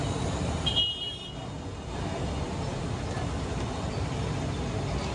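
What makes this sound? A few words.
street traffic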